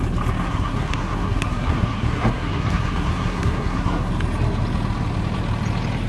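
A vehicle engine running steadily with an even low hum that holds the same level throughout.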